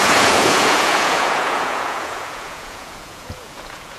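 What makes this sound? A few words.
ocean waves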